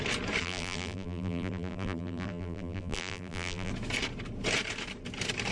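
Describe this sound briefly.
Paper takeout bag crinkling and rustling in irregular bursts as it is opened and rummaged through for food.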